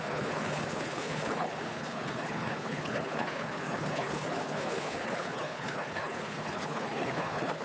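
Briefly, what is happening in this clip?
Kiesel KMC 400 long-front demolition excavator (on a Hitachi ZX350 base) running steadily under load while its attachment tears and crumples steel framing and sheet-metal cladding. The metal gives continuous crunching, rattling and scraping over the engine and hydraulics.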